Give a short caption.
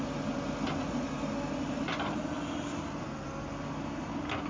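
JCB 3DX backhoe loader's diesel engine running steadily under digging load, with a constant hum and whine. Occasional sharp knocks come from the bucket and arm as the backhoe digs.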